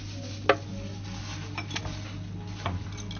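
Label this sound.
blender jar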